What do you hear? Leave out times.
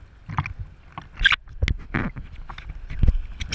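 Sea water splashing and sloshing against a waterproof action-camera housing while snorkeling at the surface.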